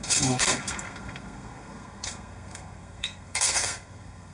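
Metal parts clinking and rattling as the cylinder head of a Predator 212 engine is worked loose and lifted off the block. There is a sharp clink about half a second in, a couple of faint ticks, then a short rattle near the end.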